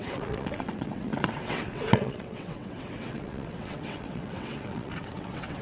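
A cat eating from a plastic food tub: soft chewing and small clicks, with one sharper knock a little over one and a half seconds in.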